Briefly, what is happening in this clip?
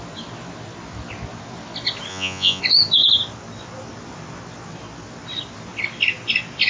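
Common linnet singing.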